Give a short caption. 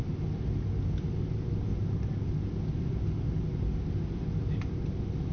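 Steady low rumble of engine and airflow noise inside the cabin of a Boeing 777-300ER descending on approach, with a faint steady hum above it.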